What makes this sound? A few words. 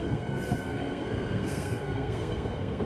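train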